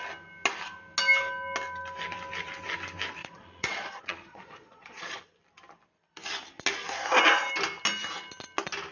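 Steel spatula scraping and knocking against a metal kadai while stirring thick halwa, the pan ringing briefly after some of the knocks. The stirring breaks off for about a second, five seconds in, then resumes.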